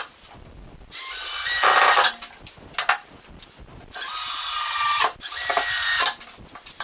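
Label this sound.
cordless drill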